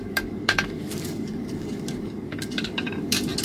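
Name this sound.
hammer on anvil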